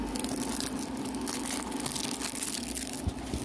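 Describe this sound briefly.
Cellophane shrink wrap being peeled off a plastic DVD case and crumpled in the hands: irregular crinkling and crackling.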